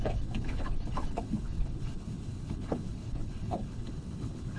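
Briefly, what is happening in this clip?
Scattered small clicks and knocks of fishing tackle and gear in a small boat, over a low rumble.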